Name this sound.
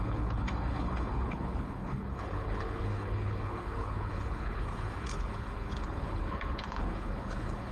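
hand tools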